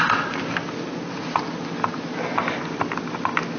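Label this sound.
screwdriver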